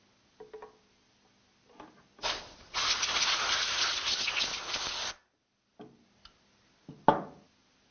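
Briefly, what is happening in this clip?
Compressed-air blow gun blasting dust and chips out of an aluminium vacuum gripper profile.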